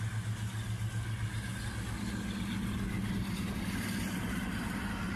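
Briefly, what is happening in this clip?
Class 42 Warship diesel-hydraulic locomotive idling with a steady low rumble.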